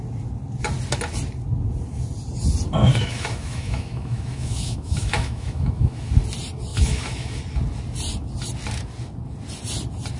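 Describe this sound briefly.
Ratchet wrench on a socket extension clicking in short, irregular runs as a spark plug is worked loose from a cylinder head, with metal tool knocks in between. A steady low hum runs underneath.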